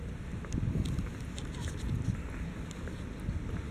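Wind buffeting the microphone of a handheld camera carried outdoors: an uneven low rumble that swells and fades, with a few faint clicks.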